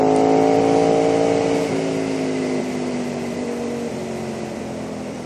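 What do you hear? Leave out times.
KTM 990 SMR supermoto's V-twin running through a Leo Vince aftermarket exhaust under riding load, with wind noise.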